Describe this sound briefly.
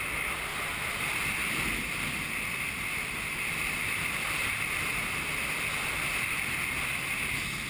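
Jet ski engine running at speed, with water rushing under the hull and wind on the microphone.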